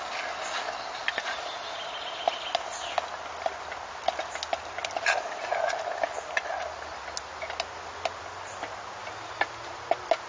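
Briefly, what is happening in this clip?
Wooden spoon stirring a thick tomato sauce in a metal pot, scraping and tapping irregularly against the pot's side.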